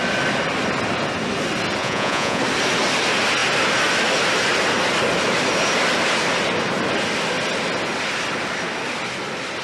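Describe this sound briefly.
F-35B Lightning II's jet engine running at hover thrust with its lift fan engaged, as the jet holds a vertical-landing hover.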